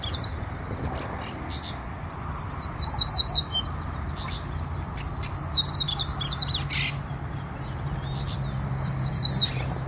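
Double-collared seedeater (coleiro) singing: short phrases of rapid, falling, high notes, repeated about every three seconds. A low steady hum runs underneath and grows louder near the end.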